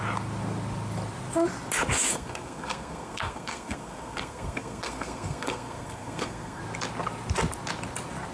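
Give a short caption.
Close-miked mouth sounds of eating soft vanilla ice cream: wet lip smacks and tongue clicks at an irregular pace.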